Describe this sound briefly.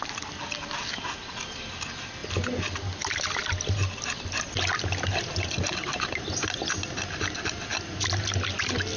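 Tilapia being washed and rubbed clean by hand in a bowl of water.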